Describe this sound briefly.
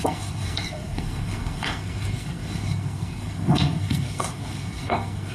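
Wooden rolling pin rolling out chapati dough on a polished granite surface, with irregular sharp clicks and knocks as the pin touches down on the stone, about ten in all.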